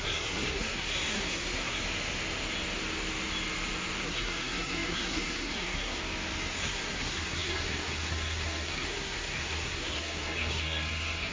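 A steady low mechanical drone, strongest in the bass, swelling a little toward the end, with a faint high chirp repeating about once a second.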